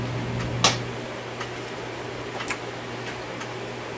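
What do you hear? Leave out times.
A few irregular sharp clicks and taps of eating soup and bread at a table.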